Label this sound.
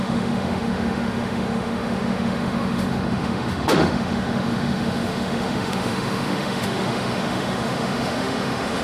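truck engine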